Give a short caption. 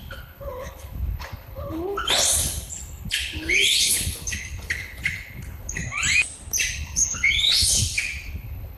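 Baby macaques giving repeated high, squeaky chirps and squeals that slide quickly up and down in pitch, on and off throughout, the excited calls of young monkeys waiting to be fed. Small clicks and taps come between the calls.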